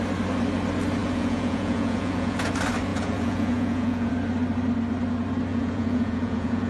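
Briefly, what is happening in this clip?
Steady low mechanical hum of a running machine, its pitch unchanging throughout.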